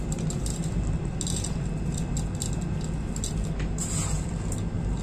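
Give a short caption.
Aloo bhujia being sprinkled over a plate of samosa chaat: several short rustling bursts with small clicks in between, over a steady low hum.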